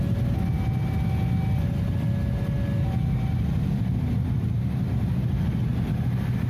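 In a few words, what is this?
level-crossing bell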